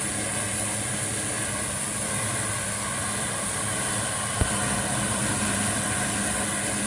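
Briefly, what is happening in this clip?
High-pressure washer spraying water onto brickwork: a steady hiss of the jet over the even hum of the machine's pump motor.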